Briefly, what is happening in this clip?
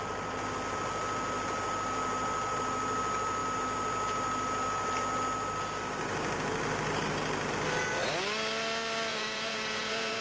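Chainsaw making the felling cut in the trunk of a sycamore.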